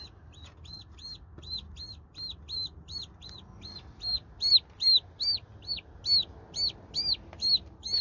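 A baby poultry bird peeping steadily in a cardboard carrying box: a regular string of high, arched peeps, about three a second, that grow louder about halfway through.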